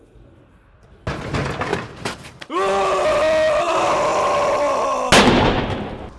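A harsh, noisy rasp, then a man's long held scream, cut off by a loud sudden bang that dies away over about a second.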